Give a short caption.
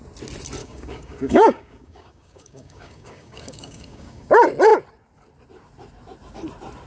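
Dogs playing.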